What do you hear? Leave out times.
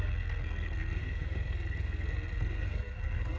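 A vehicle's engine running at speed under heavy wind rumble on a camera mounted on the vehicle.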